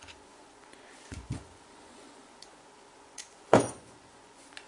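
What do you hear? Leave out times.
Irregular small metal clicks and clinks of hand tools and screws as the two front-plate screws are undone on a Biax electric scraper, with three louder sharp knocks of metal on the bench.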